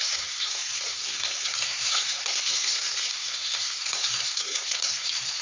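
Ground-meat patties (köfte) frying in a pan: a steady sizzle with scattered small crackles as more raw patties are laid into the hot pan.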